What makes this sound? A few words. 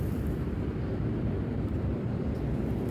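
background noise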